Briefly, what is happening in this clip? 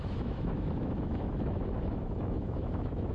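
Steady, heavy wind noise on the microphone from riding a road bike at speed, a low continuous rush.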